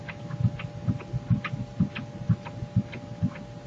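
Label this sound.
computer mouse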